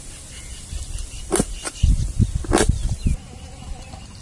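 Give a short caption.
Kitchen knife chopping green chillies on a steel plate.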